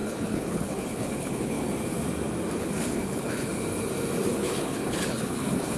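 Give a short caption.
Alstom Citadis tram running past on street rails: a steady low rumble of wheels and drive with faint whining tones.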